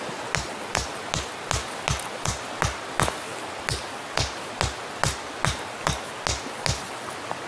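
Stone hammer striking glowing-hot iron axe stock on a stone anvil: a run of about seventeen sharp blows, two or three a second, starting about half a second in, with a short pause midway, and stopping a couple of seconds before the end.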